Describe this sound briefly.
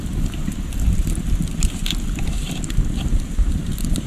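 Charcoal fire crackling with scattered sharp pops and clicks over a dense low rumble, which is the loudest part.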